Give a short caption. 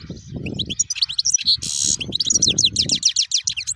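Caged European goldfinch singing: phrases of fast, high twittering and trills that repeat with short pauses between them. Low rumbling comes and goes underneath.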